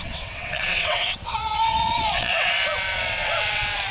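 A flock of sheep bleating, many calls overlapping, the loudest a long bleat about two seconds in followed by several shorter ones.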